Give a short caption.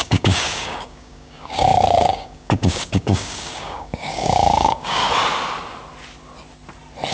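A man acting out sleep with his voice.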